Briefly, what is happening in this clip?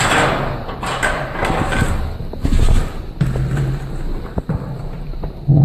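Scraping, rustling and knocks of a person climbing through a netted shaft onto a metal ladder.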